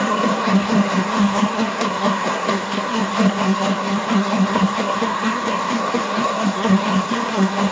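AEG Öko Lavamat 86730 washing machine's drum motor turning the drum through the wash water: a steady motor whine over a pulsing hum. It winds down and stops near the end.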